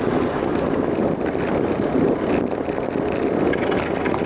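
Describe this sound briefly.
Riding noise of a bicycle on a city street as picked up by a bike-mounted camera: a steady rumble of tyres on pavement and passing traffic, with a few sharp knocks and rattles as the bike goes over bumps and a thin high whine that comes and goes.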